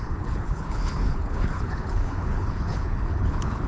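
Soft, irregular rustling and scraping of loose dirt and dry leaves as a person squeezes into a narrow hole in the ground.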